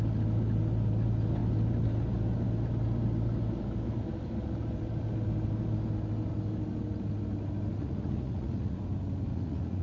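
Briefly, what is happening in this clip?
Bus engine and road noise heard from inside the cabin.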